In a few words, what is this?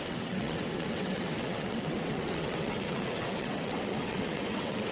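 freight train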